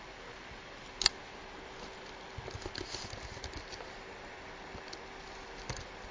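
Computer keyboard typing: a short run of quick keystrokes in the middle, with a single sharp click about a second in and another near the end, over a steady faint hum and hiss.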